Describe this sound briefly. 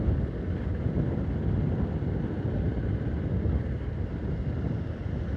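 Motorcycle riding along a road, its engine running under steady rushing wind noise on the microphone.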